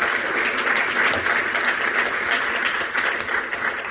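An audience applauding the end of a talk, a steady patter of many clapping hands that dies away near the end.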